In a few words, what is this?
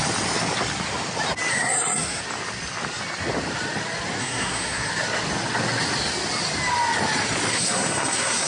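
streetcar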